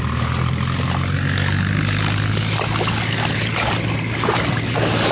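A steady low mechanical hum, with a few short sharp clicks in the second half.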